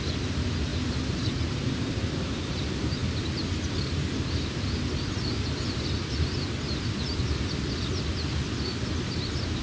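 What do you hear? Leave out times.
Outdoor meadow ambience: a steady low rumble like wind, with many faint, high chirps scattered throughout.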